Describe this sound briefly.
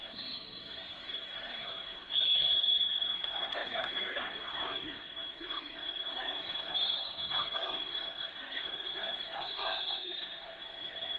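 Spectators shouting indistinctly around a wrestling mat, many short overlapping calls.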